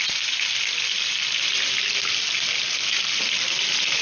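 Spices and garlic paste sizzling in hot oil in a frying pan: a tempering of cumin, mustard seeds, asafoetida and chopped green chillies, a steady sizzle dotted with small crackles and pops.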